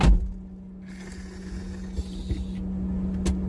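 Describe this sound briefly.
Small truck's engine running steadily, heard from inside the cab as a low hum and rumble.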